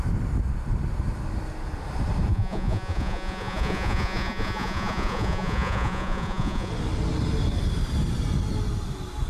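Tram passing close on its rails: the rolling noise grows to a peak about five to six seconds in as it goes by, then fades, with a high motor whine that falls in pitch as it moves away.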